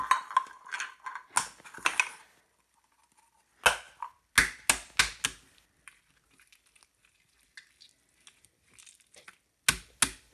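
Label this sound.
slime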